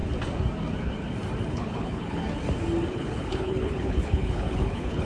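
Busy city street ambience: a steady rumble of traffic with the indistinct voices of passers-by.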